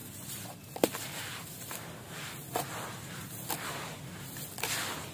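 Crumbly black concrete being crushed by hand over a basin of water: gritty crunching as the pieces break and the grit falls onto a wet pile. A sharp crack stands out about half a second in, with smaller snaps later.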